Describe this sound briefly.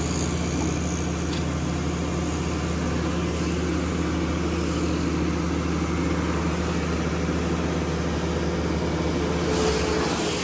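NIGATA NFB6C asphalt paver's diesel engine running steadily with a deep, even hum while paving.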